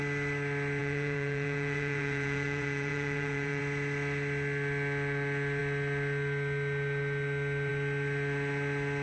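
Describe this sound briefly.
Electric motor and propeller of a Super Sky Surfer RC plane heard from its onboard camera: a steady, unchanging whine at cruise throttle.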